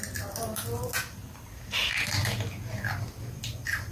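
Near-quiet room tone: a low steady hum with a few faint clicks and rustles scattered through it.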